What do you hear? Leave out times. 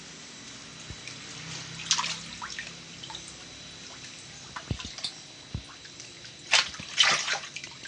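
Shallow water splashing and trickling as a crowded mass of lele dumbo catfish stir at the surface of a round pond.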